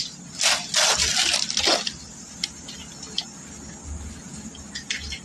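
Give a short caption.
Bay leaf frying in hot oil in an aluminium wok.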